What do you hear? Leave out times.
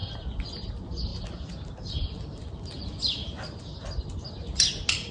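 Small birds chirping repeatedly over a steady low background hum.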